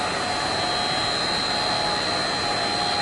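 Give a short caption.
Steady whirring of machinery.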